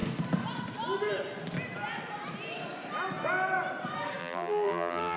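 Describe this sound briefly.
Basketball being dribbled on a hardwood gym floor amid many short sneaker squeaks from players running, in an echoing gym with voices.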